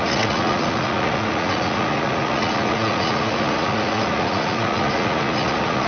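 A steady low mechanical hum made of several fixed tones, with a few faint clicks about a second and two seconds in.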